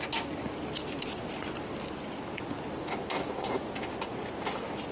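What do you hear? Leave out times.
Scattered light clicks and ticks of bolts being handled and started by hand, with a few sharper ticks among them.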